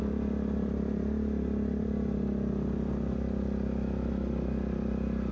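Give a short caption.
ATV engine running steadily while riding a dirt trail.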